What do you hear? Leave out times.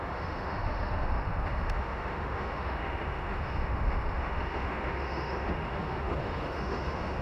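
Ivatt Class 2MT 2-6-0 steam locomotive working a goods train towards the listener, with a steady rumble and exhaust beats.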